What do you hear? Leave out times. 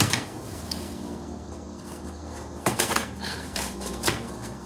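Scissors cutting through packing tape on a cardboard box, with irregular sharp clicks, scrapes and cardboard crackling.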